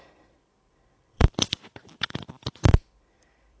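Sharp clicks and crackles from a faulty microphone connection as it is handled, clustered between about one and a half and three seconds in, with the loudest clicks at the start and end of the cluster.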